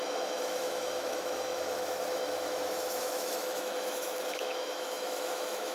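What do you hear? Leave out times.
TIG welding arc on mild steel, running steadily at about 100 amps while filler rod is fed into a tube-to-plate fillet weld: a constant hiss with a steady tone.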